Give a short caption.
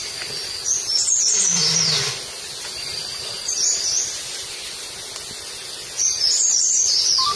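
Outdoor wildlife ambience: a bird chirps in short repeated bursts over a steady high insect drone.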